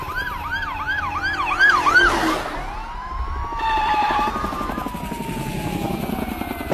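Police siren sounding: a long slow wail falls in pitch, switches to a rapid yelp of about three or four quick rises and falls a second, then goes back to a wail that rises and slowly falls. A brief loud rush of noise comes about two seconds in.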